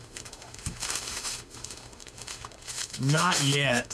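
Foil trading-card pack wrappers being crumpled by hand, crinkling in the first half. Near the end comes a brief, louder vocal sound from a man, without words.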